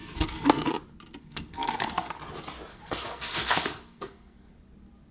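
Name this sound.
foil wrappers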